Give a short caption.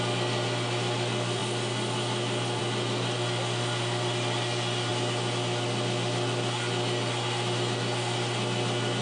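A 2x72 belt grinder running steadily, with the steel blade of a folding pocket knife held against the moving belt and being ground.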